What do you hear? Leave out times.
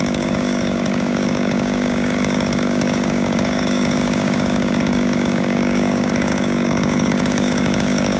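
PM650 (McCulloch Pro Mac 650) two-stroke chainsaw with an ungoverned carburettor idling steadily.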